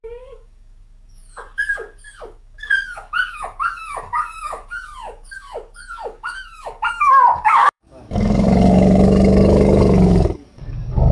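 A French bulldog puppy gives a quick run of high yapping barks, each dropping in pitch, about two a second. An Asian elephant then makes two long, loud, low calls, the first a little past the middle and the second near the end.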